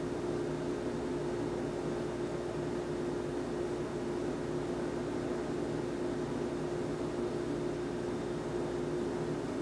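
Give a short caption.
A steady hum with one constant mid-pitched tone, under an even faint hiss.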